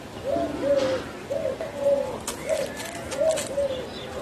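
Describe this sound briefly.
White domestic pigeons cooing.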